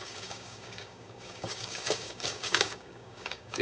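Sheets of paper rustling in a series of short bursts as they are handled and leafed through.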